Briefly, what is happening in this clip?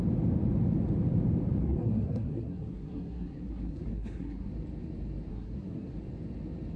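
Cabin noise of an Airbus A320-200 after touchdown.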